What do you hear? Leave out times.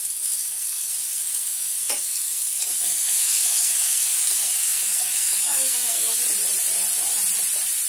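Green chilli, ginger and garlic masala paste sizzling as it fries in hot oil in a kadai: the tempering for the potato vada filling.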